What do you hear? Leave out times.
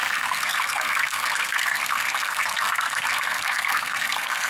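Gentle stream flowing: a steady trickling and babbling of running water, with fine splashes all through and no change in strength.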